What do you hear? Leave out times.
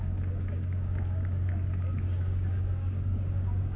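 Parade street sound.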